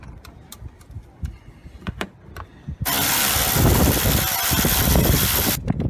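Cordless electric ratchet running in a bolt: a steady motor run of nearly three seconds that starts abruptly about two and a half seconds in and cuts off sharply, after a few light clicks of tool handling.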